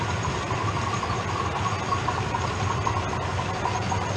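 Steady running noise of OO gauge model trains: a constant diesel-engine drone from a DCC sound-fitted model locomotive, with the low rumble of model wheels on the track.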